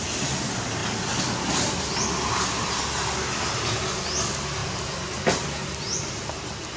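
Steady rumbling hiss, loud throughout, with short high rising chirps every couple of seconds and two sharp clicks near the end.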